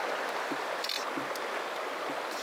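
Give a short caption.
Flowing river water, a steady rushing hiss.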